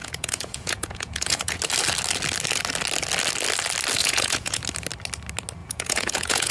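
Clear plastic packaging bag crinkling and crackling as hands squeeze the jumbo strawberry foam squishy sealed inside it, in irregular bursts with short pauses.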